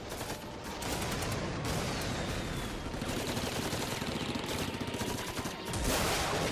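Sustained heavy gunfire: many shots overlapping in rapid automatic bursts, with a louder surge about five and a half seconds in.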